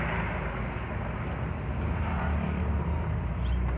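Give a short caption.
Steady engine and road noise of a moving owner-type jeep, heard from on board.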